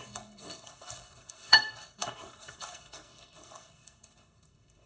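Soft scraping and rustling of cauliflower florets being dipped in batter and rolled in cornflake crumbs, with a single sharp, ringing clink of dishware a little under two seconds in.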